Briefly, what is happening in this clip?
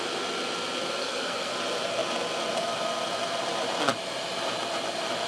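Shaper Origin handheld CNC router spindle running steadily while its 8 mm long-reach bit cuts a pocket pass in open-grained oak.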